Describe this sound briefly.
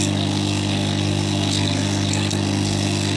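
Hot-air rework station blowing on a surface-mount chip to reflow its solder.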